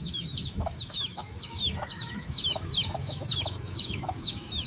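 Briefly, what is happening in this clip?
Baby chicks peeping continuously: many short, high, falling chirps overlapping in a dense chorus.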